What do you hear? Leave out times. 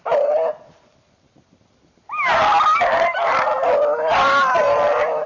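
A pack of beagles baying while running a swamp rabbit's trail. A few separate yelps come first.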